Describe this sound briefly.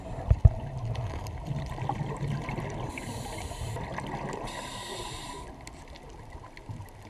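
Scuba diver's regulator breathing heard underwater.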